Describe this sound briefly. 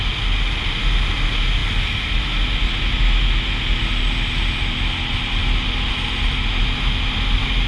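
Single-cylinder dual sport motorcycle running at a steady cruise, with heavy wind rush on the microphone over the engine.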